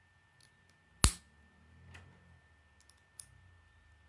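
K'nex plastic rods and connectors clicking as they are snapped together by hand: one sharp loud snap about a second in, with a few lighter clicks and some handling rustle.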